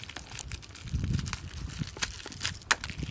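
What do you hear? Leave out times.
Disposable plastic lighters clicking and clattering against one another as they are pulled from a plastic tray and dropped onto a pile on cardboard. The clicks come irregularly throughout.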